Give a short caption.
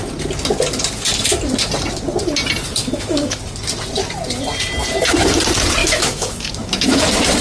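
Several domestic pigeons cooing over and over in a small loft, a low throaty warble, with a few brief higher-pitched chirps now and then.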